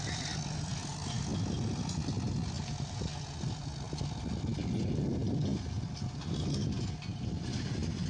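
Farm tractor's diesel engine running steadily as it tows a trailed boom sprayer across the field.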